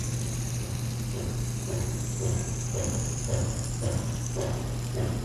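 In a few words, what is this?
fidget spinner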